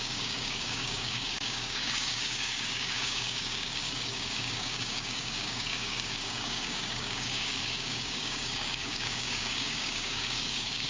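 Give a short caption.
Steelhead trout fillets sizzling steadily in hot vegetable oil in a frying pan on high heat, an even hiss.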